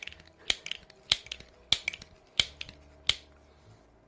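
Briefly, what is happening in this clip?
Benjamin 130-series multi-pump air pistol being pumped up.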